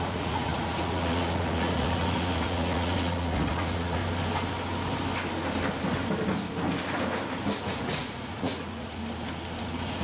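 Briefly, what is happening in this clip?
Cat H180Es hydraulic hammer on a Cat 352F XE excavator breaking rock.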